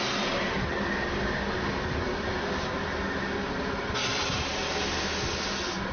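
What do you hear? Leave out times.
Standing steam locomotive, Edmonton, Yukon & Pacific No. 107, hissing steadily, with three louder bursts of escaping steam.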